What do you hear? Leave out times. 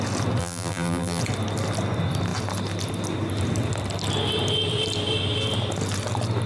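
Close-miked chewing and mouth sounds of a person eating rice mixed with dal made with kochur loti (taro stolons). Irregular wet clicks and smacks run over a low steady hum.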